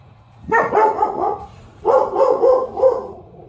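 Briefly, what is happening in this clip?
Pet dog barking loudly, in three quick runs of several barks each.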